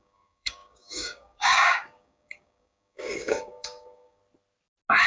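Mouth sounds of a man eating rice porridge from a spoon: a few short breathy puffs and slurps with small clicks between them, the loudest puff about five seconds in and a short low thump near the end.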